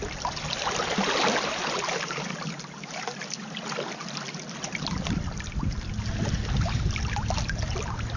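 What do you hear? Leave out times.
Small waves lapping and trickling over a stony, pebbly shoreline close to the microphone, with repeated soft washes and small splashes.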